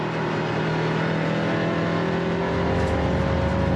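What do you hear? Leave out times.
Audi RS 3 LMS TCR race car's turbocharged 2.0 TFSI four-cylinder engine running hard on track, its revs rising and falling through gear changes.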